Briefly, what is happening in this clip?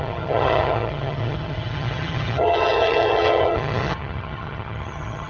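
Diesel locomotive horn sounding several long chord blasts at a crossing.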